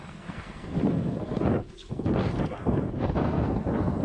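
Hardtail mountain bike rolling fast over rough dirt: tyres rumbling and the bike rattling and clattering over the bumps, with wind buffeting the chest-mounted action camera's microphone. It gets louder about a second in and drops briefly just before the halfway point.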